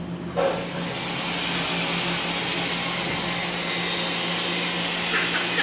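An electric household appliance motor switches on about half a second in, its high whine rising as it spins up and then running steadily over a low hum.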